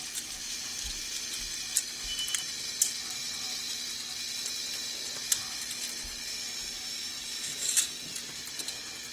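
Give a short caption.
K'nex roller coaster running: plastic cars rolling and rattling along the plastic track, a steady whir beneath repeated clicks and clatters.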